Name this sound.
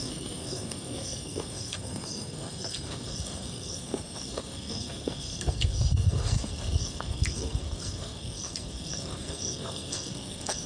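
insects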